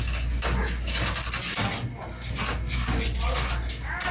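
Kittens scratching and digging in sand litter in a plastic litter tray: faint, irregular scratchy rasps and clicks.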